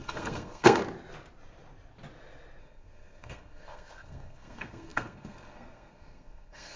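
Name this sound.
thuds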